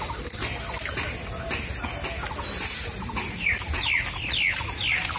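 Bird calls: a run of five or six quick falling chirps about three and a half seconds in, over faint scattered clicks and chewing sounds of someone eating by hand.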